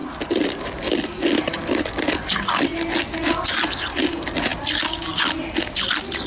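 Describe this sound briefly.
Clear ice cubes being bitten and chewed.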